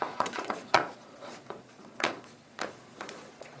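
A handful of sharp clicks and knocks from a plastic laptop-style power adapter brick and its cords being handled, plugged in at the wall and set down on a wooden desk. The loudest click comes about a second in.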